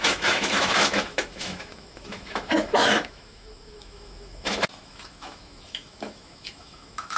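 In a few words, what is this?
rustling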